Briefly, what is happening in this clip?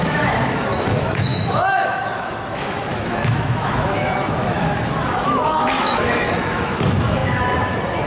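Shouting voices echoing in a large indoor gym during a basketball game, with a basketball bouncing on the court at intervals.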